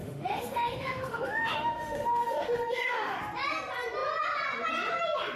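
Children's voices, talking and calling out.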